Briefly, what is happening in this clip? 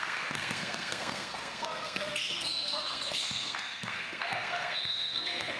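Basketball game on a hardwood gym court: the ball dribbled in quick bounces, sneakers squeaking in short high squeals, and players and bench calling out in the background.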